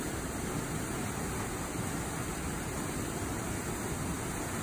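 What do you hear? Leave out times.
Waterfall pouring into a pool: a loud, steady rush of falling water.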